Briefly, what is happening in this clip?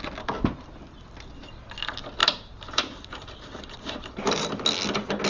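Hand ratchet wrench clicking, tightening the battery hold-down bracket.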